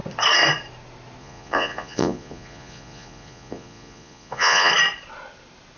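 Thick porcelain floor tiles clinking and scraping against one another as they are handled and set into mortar: four short clattering bursts, each ending in a sharp clack.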